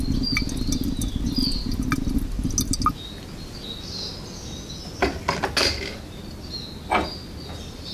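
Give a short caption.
A stainless steel Vietnamese drip coffee filter and glassware being handled, giving a few sharp metal and glass clinks.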